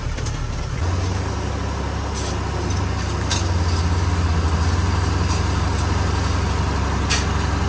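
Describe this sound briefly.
Large truck's engine running, heard from inside the cab as a steady low drone, with a few faint clicks.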